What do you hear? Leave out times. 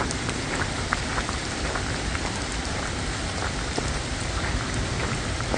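Steady rain falling in a forest, with many single drops landing close by as short, sharp ticks.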